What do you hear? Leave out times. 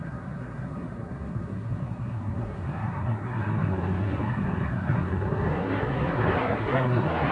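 Boeing 737-800 jet engines on final approach.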